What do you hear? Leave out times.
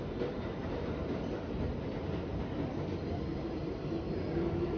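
R211A subway car running in the tunnel, heard from inside the car: a steady rolling rumble of wheels on rail.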